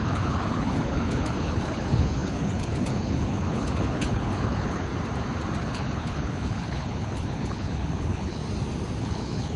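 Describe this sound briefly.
Surf and wind at the seashore: a steady rushing noise, with wind buffeting the microphone.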